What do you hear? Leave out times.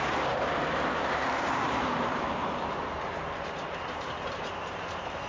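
Narrow-gauge steam locomotive 83-180 (JŽ class 83) and its train approaching and crossing a viaduct.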